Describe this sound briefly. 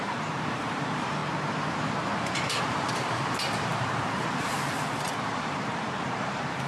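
Scattered sharp clicks and knocks of a light-pole banner bracket's metal hardware being worked from the ground with a long pole, over a steady background rumble like street traffic.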